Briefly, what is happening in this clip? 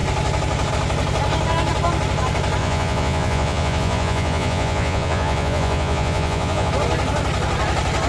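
Engine of a wooden river boat running steadily under way, a constant low drone that holds unchanged throughout.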